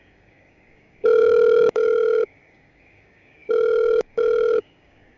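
Telephone ringback tone of an outgoing call waiting to be answered: a steady double ring, two short tones back to back, repeating about every two and a half seconds. Two full double rings are heard, and a third begins at the very end.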